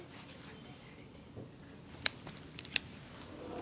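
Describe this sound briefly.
Clothes hangers clicking against a clothes rack as garments are taken down and hung back: a few sharp, separate clicks.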